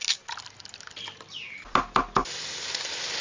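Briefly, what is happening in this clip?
Water pouring and splashing off a colander of boiled quail eggs lifted from a steaming pot.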